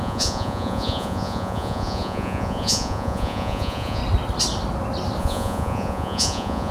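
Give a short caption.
Birds chirping and calling at dawn: many short chirps.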